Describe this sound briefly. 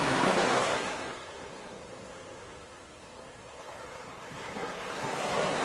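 Small sea waves breaking and washing up a sandy beach.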